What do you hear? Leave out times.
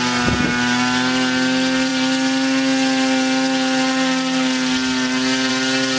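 Small engine of a homemade multirotor aircraft running rough and low.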